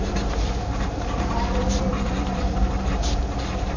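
A felt-tip marker writing on paper: faint, short scratching strokes as words are written out by hand, over a low steady hum.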